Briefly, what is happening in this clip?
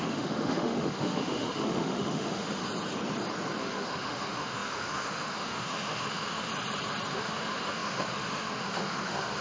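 A steady mechanical drone with a low hum, engine-like, that carries on without a break.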